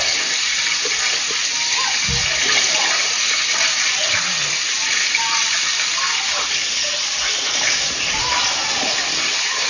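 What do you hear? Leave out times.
Saltfish fritters frying in oil in a skillet: a steady sizzling hiss.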